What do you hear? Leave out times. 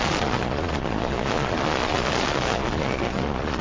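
Roller coaster ride heard from the front seat: wind rushing over the microphone and the train running on the track at speed.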